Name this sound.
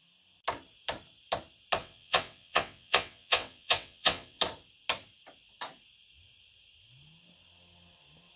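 hammer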